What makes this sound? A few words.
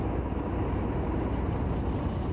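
street noise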